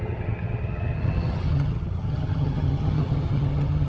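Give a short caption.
Kawasaki Ninja 1000SX's inline four-cylinder engine accelerating away from a stop.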